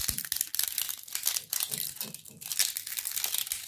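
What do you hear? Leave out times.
3D-printed plastic support lattice being crushed and snapped apart by hand.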